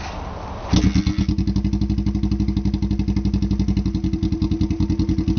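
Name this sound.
motorcycle engine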